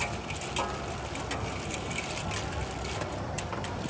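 Clams in their shells clattering and rattling against a large aluminium wok as a metal spatula scrapes and stirs them, an irregular run of sharp clicks and scrapes.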